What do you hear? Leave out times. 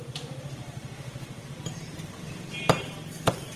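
Heavy butcher's knife chopping meat on a wooden log block.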